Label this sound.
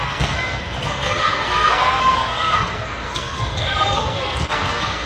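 volleyball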